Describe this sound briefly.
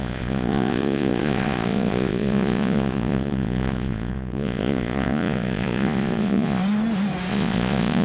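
Dirt bike engine running under a rider with heavy wind rush on the microphone.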